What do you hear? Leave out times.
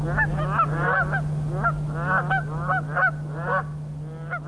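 A flock of geese honking.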